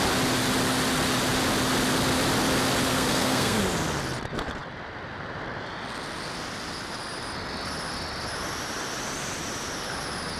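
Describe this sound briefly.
Onboard recording of a radio-controlled motor glider.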